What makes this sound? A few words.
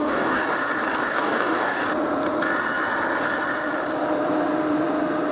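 belt sander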